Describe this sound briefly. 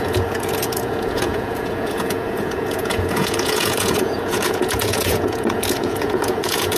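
Scattered light clicks and taps from hands handling the opened plastic casing and parts of an e-bike rack battery pack.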